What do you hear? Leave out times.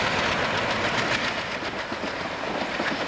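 Twin ALCO WDM-3A diesel locomotives, each with a 16-cylinder ALCO 251 engine, running hard as they pass at high speed. The long rake of passenger coaches follows, clattering over the rail joints.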